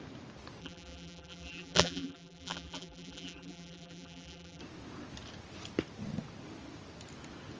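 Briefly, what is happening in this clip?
Plastic parts of a Transformers Generations Voyager Class Springer action figure and its add-on weapons being handled and clipped together: scattered faint clicks and taps.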